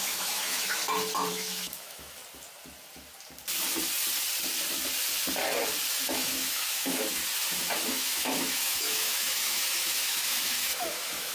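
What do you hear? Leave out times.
Chopped radish leaves frying in an aluminium pan with a steady sizzle.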